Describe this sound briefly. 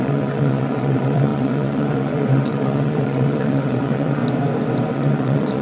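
Small plastic toy car and its plastic pieces being handled: scattered faint clicks and rustles.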